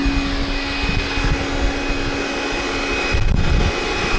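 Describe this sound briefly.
Electric mixer running steadily, its beaters whipping dalgona coffee into a thick foam.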